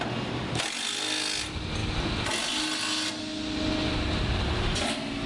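Cordless driver with a socket running in short bursts, tightening the beam mounting clips that hold the C-track support arms to the crane girder's flange. The loudest bursts come about a second in and again about two and a half seconds in.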